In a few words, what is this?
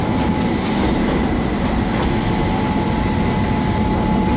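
train horn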